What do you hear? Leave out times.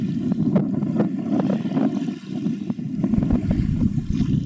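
Wind buffeting the camera microphone.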